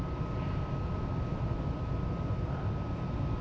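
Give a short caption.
Tokyo Metro Marunouchi Line subway train running on the rails.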